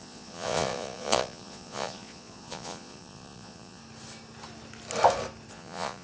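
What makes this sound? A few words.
knocks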